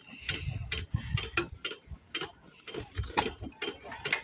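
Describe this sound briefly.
Old John Deere hit-and-miss stationary engine being worked and turned over by hand, its mechanism clicking and clattering.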